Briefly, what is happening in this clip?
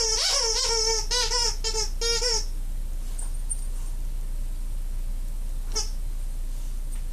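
Squeaky owl toy squeaking rapidly over and over as a dog chews on it.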